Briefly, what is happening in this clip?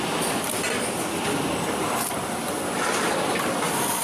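Car-factory assembly-line machinery noise: a steady mechanical din with scattered clicks and knocks and several short hisses.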